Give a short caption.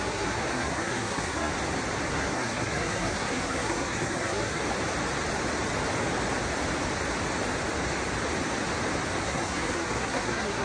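River water rushing steadily over the stepped drops of a riverbed: a constant, even rush of flowing water.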